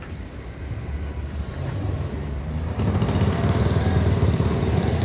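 Steady low engine rumble of machinery working nearby, getting louder about three seconds in, with a faint high whine about two seconds in.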